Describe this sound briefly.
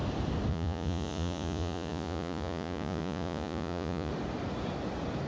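Ocean surf breaking steadily on a sandy beach, with wind rumbling on the microphone.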